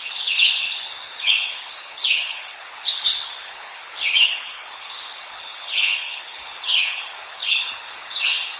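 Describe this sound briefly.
Summer woodland animal sounds.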